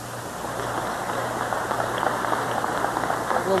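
Crowd applauding, building in loudness over a few seconds.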